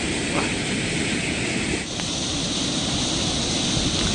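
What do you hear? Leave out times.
Water pouring over a low concrete weir and churning into foam below, a steady rushing roar.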